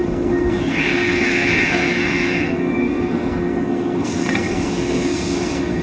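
JR West 117 series electric train pulling into the platform and braking to a stop: a steady hum throughout, a brake squeal from about a second in lasting under two seconds, then a hiss and a couple of sharp clicks as it comes to rest.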